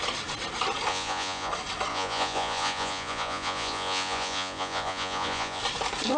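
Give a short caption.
Ingredients being stirred by hand in a plastic mixing bowl: steady scraping with irregular clicks and knocks of the utensil against the bowl.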